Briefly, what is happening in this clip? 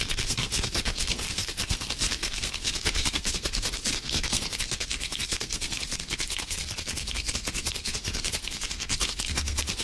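Rubber gloves rubbing and crinkling close to a binaural microphone.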